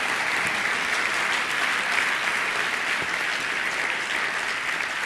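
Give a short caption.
Church congregation applauding: a dense, steady patter of many hands clapping at an even level.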